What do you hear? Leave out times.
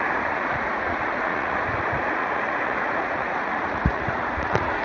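Shallow creek rushing over shale ledges and a small cascade, a steady rush of water.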